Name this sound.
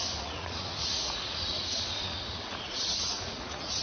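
footsteps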